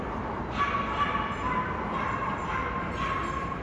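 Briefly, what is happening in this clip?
A dog whining: long, high, slightly wavering whines that stop and start again several times.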